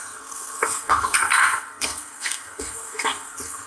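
Wooden spatula scraping crumbled mawa (khoya) out of a ceramic bowl into a non-stick frying pan, then stirring it in the pan, with several light, scattered knocks against the bowl and pan.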